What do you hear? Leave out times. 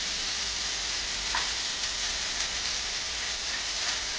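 Chopped vegetables sizzling in hot oil in a nonstick pan while being stirred with a wooden spatula, with a few light clicks.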